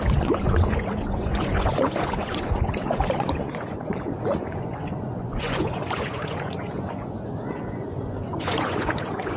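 Double-bladed paddle dipping and pulling through calm water beside an inflatable canoe: splashes and drips from the blades every few seconds, opening with a low rumble.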